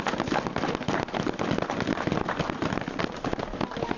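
Crowd applause: a dense patter of many hand claps that thins out a little near the end.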